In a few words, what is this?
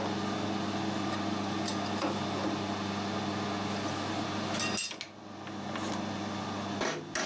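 metal lathe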